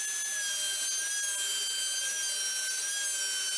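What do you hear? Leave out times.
Homemade CNC router's spindle whining steadily as its bit mills alder, with a hiss of the cut over the whine. The whine's pitch shifts slightly a couple of times.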